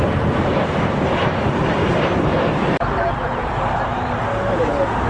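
Twin-engine Embraer regional jet climbing out after takeoff: a steady, loud jet noise that cuts off abruptly about two and a half seconds in. It gives way to a steady background of outdoor noise.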